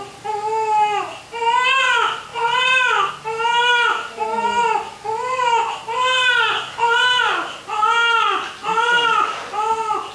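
Newborn baby crying steadily in repeated wails, about one a second, each rising then falling in pitch.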